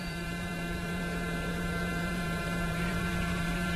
Borne Sulinowo, Polska - Sewage treatment plant @ Borne Sulinowo
sound recorded at the gate to sewage treatment plant @ borne Sulinowo. Binaural records